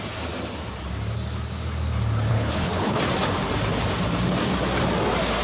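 Open safari vehicle's engine running as it drives into a flooded channel. From about two and a half seconds in, a louder rush of water splashing from the wheels takes over.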